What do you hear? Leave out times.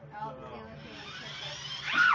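Small toy RC car's electric motor and gears whirring as it drives across carpet.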